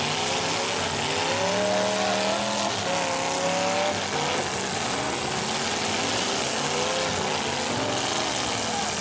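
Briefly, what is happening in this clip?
Demolition derby cars' engines revving and running together, their pitch swinging up and down as they ram each other.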